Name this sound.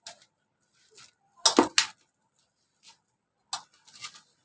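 bangles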